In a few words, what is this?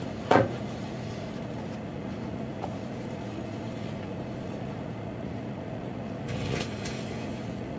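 microwave oven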